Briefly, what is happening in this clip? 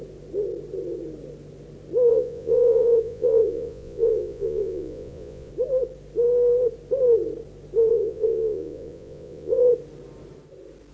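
Owl hooting.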